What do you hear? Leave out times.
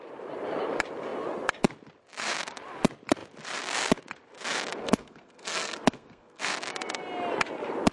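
Aerial fireworks firing.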